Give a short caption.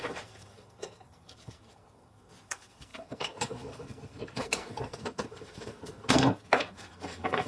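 Pliers and the small metal parts of a Mini Tonka toy truck clicking, scraping and knocking irregularly as the toy is taken apart in a bench vise and its little wheels are worked off.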